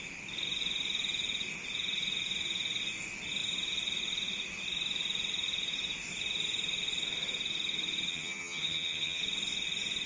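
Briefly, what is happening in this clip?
High-pitched insect trilling, likely crickets, steady throughout.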